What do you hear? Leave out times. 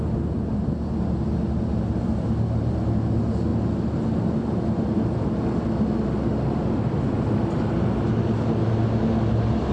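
Ferry engines running with a steady low drone and several held tones.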